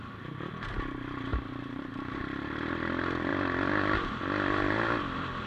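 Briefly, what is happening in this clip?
Atomic 140cc pitbike's single-cylinder four-stroke engine revving up and dropping back again and again as the bike is ridden along a dirt track. Knocks and rattles come from the bike over the bumps.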